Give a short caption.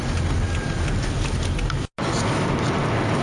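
Steady rumble of road and engine noise heard from inside a moving car.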